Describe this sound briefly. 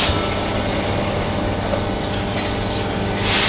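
Water poured from a glass into a pot of simmering meat sauce.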